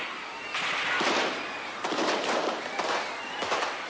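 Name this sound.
gunfire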